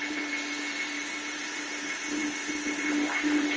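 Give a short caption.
Anderson CNC router running: a steady machine hum with several short bursts of hissing air.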